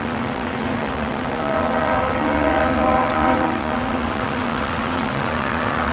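Distant diesel locomotive horn sounding one chord-like blast of about two seconds, starting a little under two seconds in, over the steady low rumble of a passenger train moving off.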